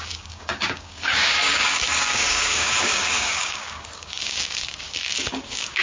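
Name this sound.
power screwdriver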